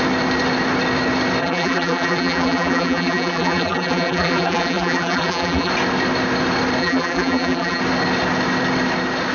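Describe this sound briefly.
Sawmill machinery running with a loud, steady hum of several tones.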